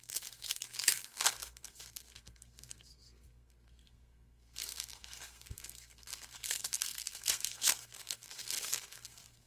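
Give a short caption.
Foil trading-card pack wrappers crinkling and tearing as packs are ripped open by hand, in repeated crackly bursts with short pauses between.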